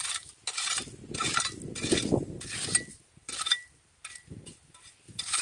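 Small metal hand rake scraping and clinking through gravel and stones in a rock crevice in irregular strokes, raking for clams. The strokes thin out about two thirds of the way through.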